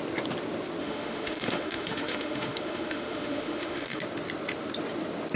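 Small hard-plastic clicks and scrapes as the hinged parts of a 1988 McDonald's Happy Meal transforming toy are pried open and folded into robot form. Near the end comes a brief louder sound with a falling pitch.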